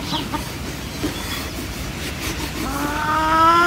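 Domestic hens calling quietly, then one long drawn-out hen call, rising slightly in pitch, that starts about three seconds in.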